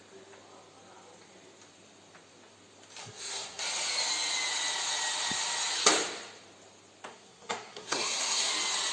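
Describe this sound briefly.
Cordless drill-driver running two long bursts on screws in a washing machine's cabinet, its motor whine slowly dropping in pitch during each run. A sharp click ends the first burst.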